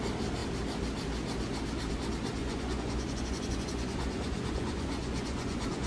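Colored pencil rubbing and scratching on paper in steady shading strokes. A low steady hum runs underneath.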